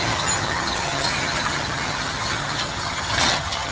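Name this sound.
dump truck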